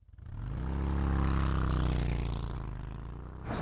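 A motorcycle engine's low note swells in from silence, peaks after about a second and a half, then fades away.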